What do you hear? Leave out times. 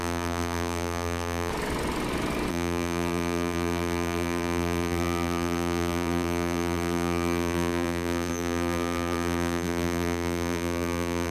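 Car engine idling steadily under the open hood, running at roughly 900 to 1200 rpm.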